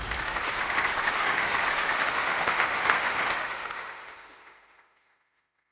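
Audience applause, a dense patter of many hands clapping that begins abruptly, holds steady, and fades out about five seconds in.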